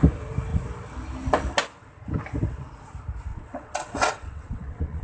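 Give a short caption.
Scattered light knocks and clicks, about eight of them at uneven intervals, over a low rumble.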